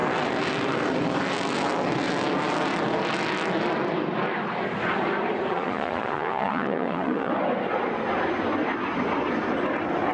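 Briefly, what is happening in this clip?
Loud jet noise from a Eurofighter Typhoon's two Eurojet EJ200 turbofans as it climbs and banks overhead, with a sweeping, phasing quality.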